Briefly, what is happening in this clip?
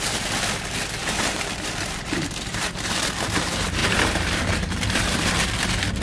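Aluminium foil crinkling and crackling continuously as hands fold and crimp it into a packet.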